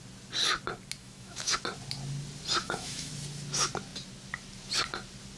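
Whispered 'sk-sk' mouth sounds made close into a 3Dio binaural microphone: a short hiss ending in a sharp click, about once a second, seven times over.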